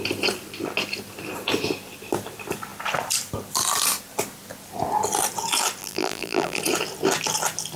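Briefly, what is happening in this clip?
Irregular crunching of food, with scattered clicks and clinks of utensils against dishes.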